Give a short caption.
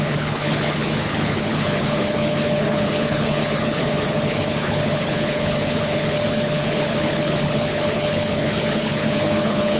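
Plastic strand pelletizing line running steadily: a continuous machine hiss with a constant low hum and a steady mid-pitched whine from the pellet cutter, vibrating pellet screen and cyclone blower.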